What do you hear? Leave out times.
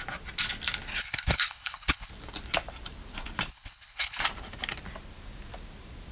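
Hard plastic toy parts clicking and knocking as they are handled: an action figure being fitted into a toy jeep, and a toy trailer with a plastic cage being handled.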